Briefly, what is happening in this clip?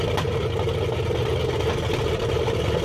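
M4 Sherman tank engine cold starting.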